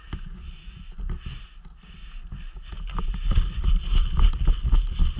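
Low rumble of wind and movement on a body-worn camera's microphone, with scuffing and knocking as the wearer moves. It grows much louder about halfway through.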